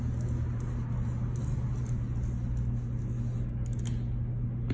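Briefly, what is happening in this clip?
Ink blending tool scrubbing ink through a stencil onto paper: a soft, steady rubbing over a constant low hum.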